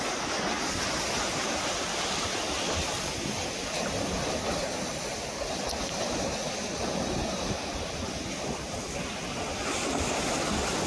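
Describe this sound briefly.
Ocean surf: a continuous rush of breaking waves, with wind on the microphone.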